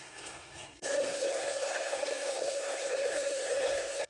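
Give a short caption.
Square rain shower head running, water pouring down in a steady hiss.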